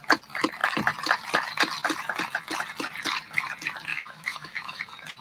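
Scattered audience applause, many separate hand claps picked up faintly, building after about a second and thinning out near the end.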